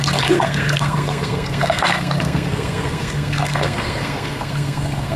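Pool water splashing and trickling as a toddler kicks her feet while held up in the water, with a sharper splash about two seconds in.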